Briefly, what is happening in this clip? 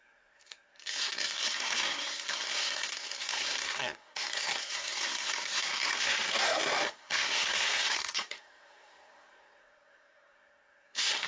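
Stick welding arc crackling and sizzling as the electrode burns against steel bars, in about nine separate bursts.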